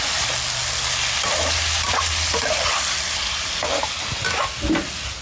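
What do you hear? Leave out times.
Tofu cubes stir-frying in chili sauce in a nonstick wok: a steady sizzle with frequent clicks and scrapes of a metal spatula against the pan.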